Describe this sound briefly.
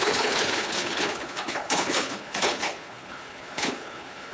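Heavy-duty programmable pattern sewing machine (HIGHTEX 7273CNC/X) stitching polyester lifting straps with a fast, even rattle.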